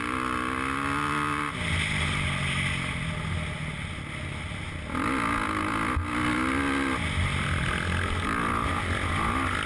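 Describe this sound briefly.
Dirt bike engine revving up and falling back again and again under hard riding, heard from a helmet-mounted camera with wind rushing over the microphone.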